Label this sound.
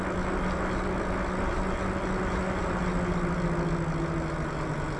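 e-bike motor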